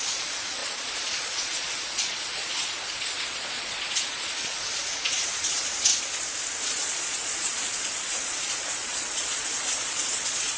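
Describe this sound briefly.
Steady rain falling on a garden.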